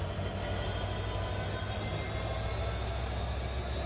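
Israel Railways diesel locomotive moving slowly past with a double-deck passenger train, its engine giving a steady low rumble. A thin high whine rises slowly in pitch over it.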